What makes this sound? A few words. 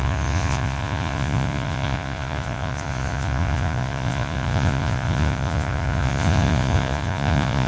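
snowplow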